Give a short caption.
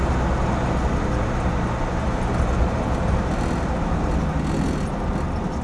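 Isuzu KB300's stock 3.0-litre four-cylinder turbo-diesel engine and exhaust running steadily under way, heard from a microphone under the truck, with tyre and road noise.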